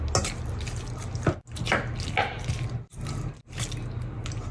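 A utensil mixing tuna salad with mayonnaise in a stainless steel bowl: soft squelching, with about four sharp clicks of the utensil against the metal bowl in the first two and a half seconds, over a low steady hum.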